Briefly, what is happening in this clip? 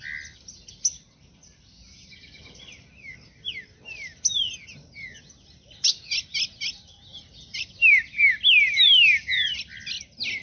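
Green-winged saltators (trinca-ferro) singing: runs of quick, falling whistled notes, in several bursts with short pauses between.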